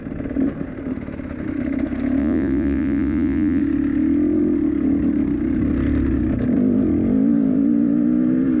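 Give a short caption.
A motor vehicle engine running loud at fairly steady revs, its note dipping briefly and picking up again a few times.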